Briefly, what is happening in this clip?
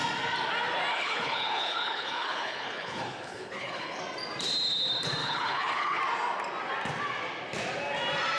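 Volleyball rally in a gymnasium: the ball is struck several times amid players' calls and spectators' voices, all echoing in the hall. A few short, high squeaks come through.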